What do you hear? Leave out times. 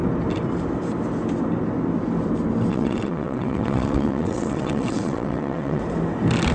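Alfa Romeo Giulia Veloce's 2.2 four-cylinder turbodiesel and its tyres heard from inside the cabin while driving: a steady engine hum over road noise.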